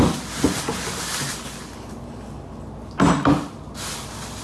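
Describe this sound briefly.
Groceries being put away by hand.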